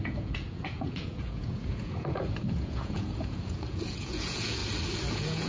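Wood fire crackling under a cooking pot, with scattered sharp pops. About three and a half seconds in, a steady high hiss sets in and carries on.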